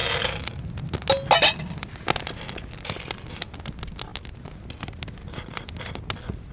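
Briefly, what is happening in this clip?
Campfire crackling with sharp pops.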